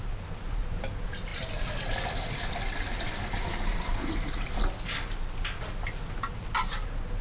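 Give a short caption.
Water splashing or being poured, with scattered knocks and clatters, over a steady low rumble.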